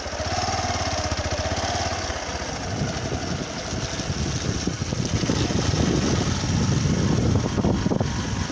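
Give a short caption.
Small motorcycle engine running while the bike rides along, with wind rumbling on the microphone throughout.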